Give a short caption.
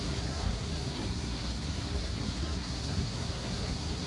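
Loud, steady rush of data-centre noise: many server cooling fans and air handling blowing without let-up.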